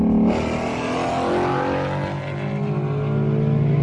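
Ford Mustang V8 going to full throttle in a highway roll race: a sudden surge of engine and exhaust noise about half a second in, then the engine's pitch climbs steadily as it pulls through the gear.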